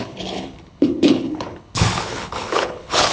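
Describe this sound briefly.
Hands handling a cardboard box and its packaging: cardboard scraping and rustling with small knocks.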